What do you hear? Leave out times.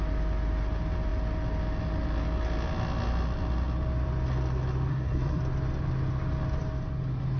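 Locomotive horn sounded from inside the cab.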